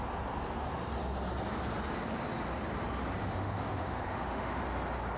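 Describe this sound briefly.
Road traffic: a steady rumble and tyre hiss of vehicles on a road, swelling and easing as they pass.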